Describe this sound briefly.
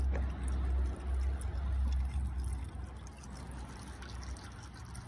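Used engine oil trickling in a thin stream from an upturned spin-on oil filter into a plastic tub of drained oil.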